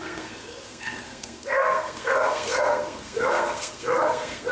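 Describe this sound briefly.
Beagle puppy barking.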